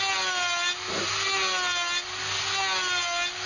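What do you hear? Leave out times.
Bosch 500 router running as the spindle of a small hobby CNC machine, its bit cutting a pocket in hardwood. A steady high whine with cutting noise.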